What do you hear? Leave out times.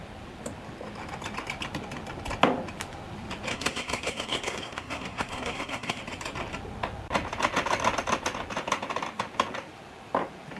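Woodworking shop tool sounds: rapid irregular clicking and tapping over a low hum.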